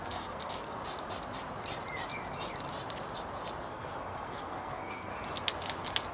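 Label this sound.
hedgehog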